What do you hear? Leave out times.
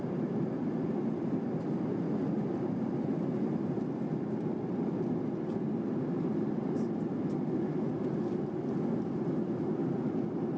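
Steady cabin noise of a Boeing 737-700 in level flight, heard from a window seat over the wing: a constant low rumble of its CFM56-7B jet engines and the airflow over the fuselage.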